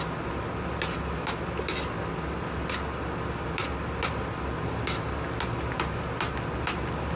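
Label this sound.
spoon and pan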